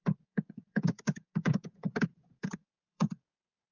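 Typing on a computer keyboard: a run of irregular keystrokes that stops a little over three seconds in.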